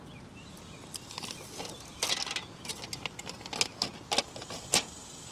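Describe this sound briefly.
Pieces of aluminium foil tape being handled, torn and pressed around foam pipe insulation.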